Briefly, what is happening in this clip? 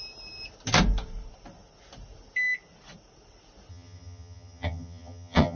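A compact PLANT microwave oven in use: a few knocks of its door and short beeps from its keypad.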